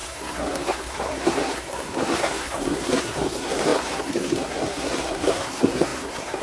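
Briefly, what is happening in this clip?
Water sloshing and splashing in irregular swishes as people wade through a river.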